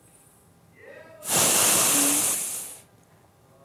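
A woman's long, hard breath through the hands held over her mouth, one breathy rush lasting about a second and a half, in shock.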